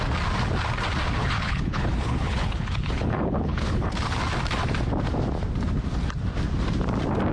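Wind rumbling on a head- or mouth-mounted GoPro's microphone at skiing speed, with skis hissing and scraping over hard, wind-crusted snow. The scraping hiss swells and fades as the skier turns.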